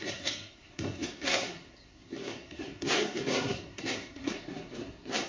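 Painting knife scraping oil paint onto a stretched cotton canvas: a run of short rasping strokes, several a second, with a brief lull about one and a half seconds in.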